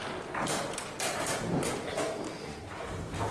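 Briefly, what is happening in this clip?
Wooden chess pieces set down on a board and chess clock buttons pressed in quick blitz play: a fast, irregular run of sharp knocks and clicks.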